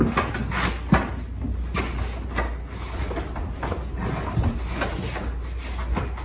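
Plastic casing of a ductless mini-split indoor unit scraping, rubbing and knocking lightly against the wall as it is held up and worked onto its mounting plate, with one sharper click about half a second in.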